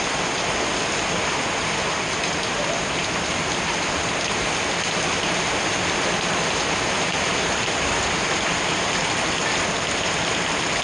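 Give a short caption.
Heavy downpour.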